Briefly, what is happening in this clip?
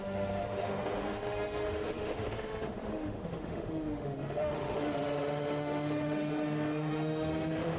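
Mazda Miata race car's four-cylinder engine under hard racing load, heard from inside the cabin. Its pitch climbs slowly.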